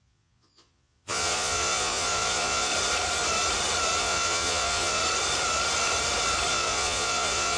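Motors of a Bright Tech Developments bus destination power roller display winding the numbers blind: a faint click about half a second in, then the motors start suddenly about a second in and run with a steady whir.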